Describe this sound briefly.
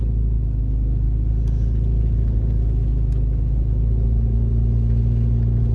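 Car engine and road noise heard from inside the cabin while driving on a snowy road: a steady low drone whose pitch steps up and down a few times with speed.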